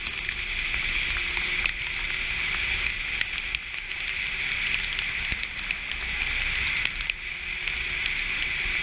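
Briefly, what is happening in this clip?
Wind and rain noise on a motorcycle-mounted camera at road speed: a steady rushing hiss peppered with small ticks of raindrops striking the camera, with a faint engine drone underneath.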